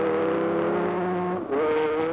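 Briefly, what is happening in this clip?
Sport motorcycle engine running hard on an ice-racing track.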